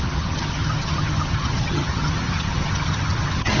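Steady trickle of running water from a garden pond, over a constant low rumble.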